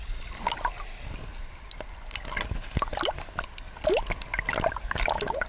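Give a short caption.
Sea waves sloshing and splashing over a camera at the water's surface as it dips in and out of the water, with many sharp splashes and knocks.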